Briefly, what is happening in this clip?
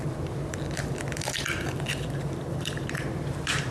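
Raw eggs being cracked open by hand.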